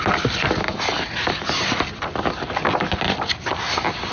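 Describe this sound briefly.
Board-game contents being handled: shrink-wrapped cardboard crinkling and a rulebook's pages being leafed through, with scattered sharp taps and knocks of card against the box.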